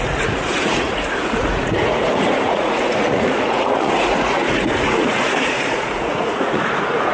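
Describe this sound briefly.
Shallow river current rushing over rocks, with the splashing of people wading knee-deep through it.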